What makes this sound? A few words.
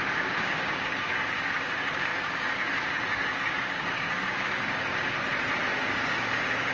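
fire engine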